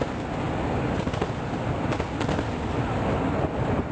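Aerial firework shells bursting: a continuous din of bangs and crackle, with a few sharper cracks standing out.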